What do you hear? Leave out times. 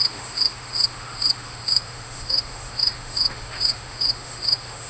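Train approaching.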